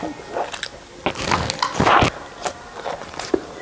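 Close-miked chewing of a mouthful of food, with a run of crisp crunches, the loudest about two seconds in, and a few smaller ones after.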